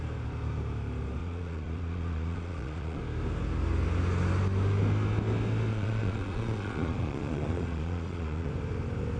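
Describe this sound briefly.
Hyosung 125cc V-twin motorcycle engine under way, heard from a helmet-mounted camera.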